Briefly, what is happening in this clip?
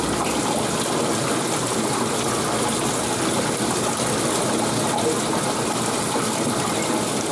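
Steady gushing and bubbling of water in a fish holding tank, with a few faint clicks.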